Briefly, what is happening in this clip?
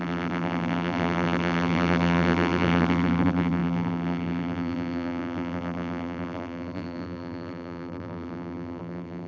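Mitsubishi Pajero's 3.5 V6 petrol engine revving unevenly as the SUV slithers round in mud, its pitch wavering up and down.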